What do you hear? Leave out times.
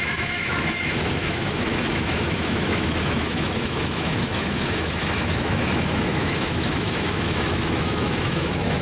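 Combine harvester running steadily while cutting paddy: a dense, unbroken engine and machinery noise heard from the open driver's seat.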